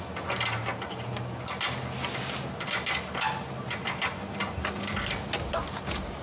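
Hand ratchet clicking in short, irregular runs as it works an oxygen-sensor socket, backing the old oxygen sensor out of the exhaust.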